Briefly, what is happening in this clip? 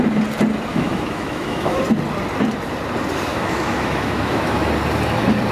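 Heavy lorry pulling a large box semi-trailer away slowly.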